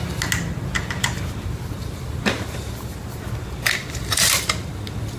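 Light hard-plastic clicks and clacks of PVC pipes and fittings being handled and knocked together, about half a dozen scattered taps with the loudest couple near the end, over a faint low hum.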